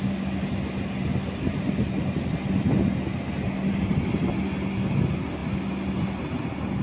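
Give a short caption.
Steady low hum and background noise of an Indian Railways passenger train at the station platform, with no horn or clear wheel clatter.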